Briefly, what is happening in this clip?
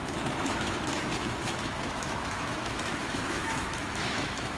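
Walking footsteps on a tiled arcade floor with irregular light clicks, over a steady hiss of rain.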